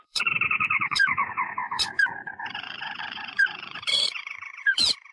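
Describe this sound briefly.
Animal calls.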